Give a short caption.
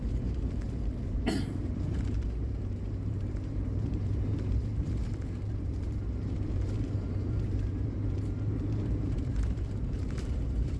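Vehicle travelling on a road: a steady low rumble of engine and tyre noise.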